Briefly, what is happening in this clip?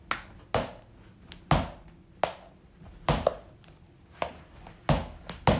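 Small sticky gel balls (Globbles) thrown one after another against a wall, each landing with a sharp smack and sticking.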